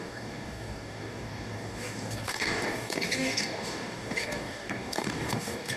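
Tennis ball struck by rackets in a rally: a sharp crack about two seconds in, the loudest sound, a second hit about half a second later, and another near the end.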